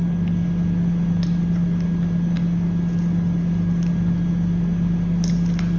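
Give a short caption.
Close-up eating sounds: a few small, scattered clicks and smacks of chewing and of fingers pulling meat off grilled chicken bones, over a steady low hum.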